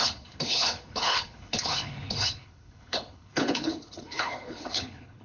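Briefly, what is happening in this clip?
Spatula scraping and knocking against a metal wok as the last of the stir-fried food is scraped out, a series of sharp, irregular scrapes and clanks.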